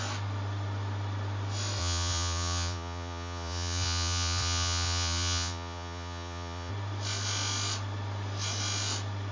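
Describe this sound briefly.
Bench polishing machine running with a steady hum while a small watch bracelet part is pressed against its spinning buffing wheel in repeated strokes.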